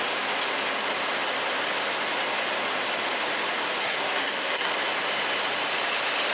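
Diesel truck engine running steadily, with a constant rushing hiss over it.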